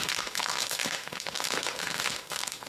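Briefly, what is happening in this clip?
Foil snack bag crinkling and rustling as it is handled and pulled open by hand.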